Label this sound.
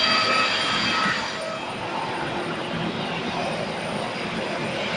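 jet aircraft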